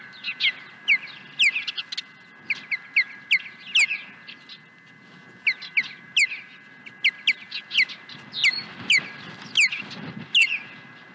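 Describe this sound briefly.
Ospreys at the nest giving loud, sharp, downward-slurred whistled chirps in irregular series.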